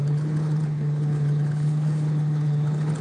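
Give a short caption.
Car engine heard from inside the cabin, revving hard on an ice track.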